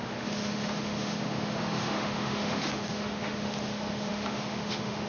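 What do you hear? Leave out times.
A steady mechanical hum.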